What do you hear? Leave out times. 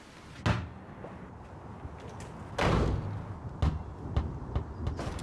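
A door closing and banging, with separate knocks and thumps.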